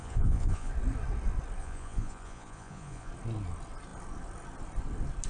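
Wind rumbling in gusts on the microphone of a moving bicycle, with faint road noise and a sharp click near the end.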